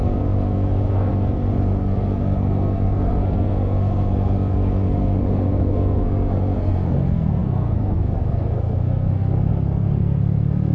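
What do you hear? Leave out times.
Honda scooter engine running steadily under way.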